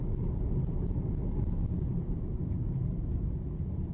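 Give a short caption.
Steady low rumble of a car on the move, engine and road noise picked up by a dashcam inside the cabin.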